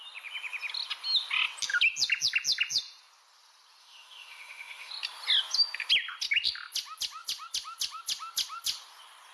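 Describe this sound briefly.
Nightingale singing.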